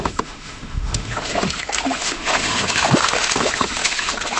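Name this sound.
water splashing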